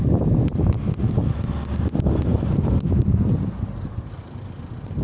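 Wind rumbling on a phone's microphone while moving, with scattered sharp clicks and rattles. It eases off for a moment about three and a half seconds in.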